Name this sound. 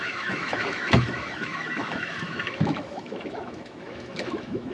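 fishing reel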